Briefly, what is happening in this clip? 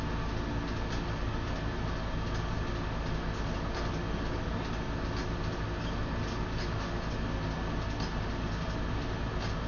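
Steady hum of a stationary MC6001 electric railcar's onboard equipment.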